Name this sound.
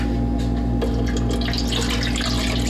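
water tap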